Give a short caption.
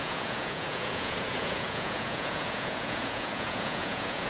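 Waterfall pouring down close by: a loud, steady rush of water.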